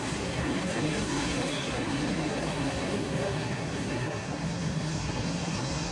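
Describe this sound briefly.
Union Pacific freight train's covered hopper cars rolling past over a level crossing: a loud, steady rumble and rattle of wheels on rail.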